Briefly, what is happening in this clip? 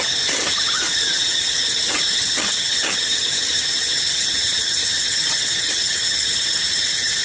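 Steady shrill insect chorus, with scattered short rips and crackles of adhesive tape being pulled off its roll and wrapped around bamboo frame joints.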